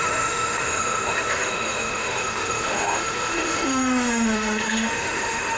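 A steady mechanical-sounding drone with several held tones. About three and a half seconds in, a single low moan slowly falls in pitch for about a second.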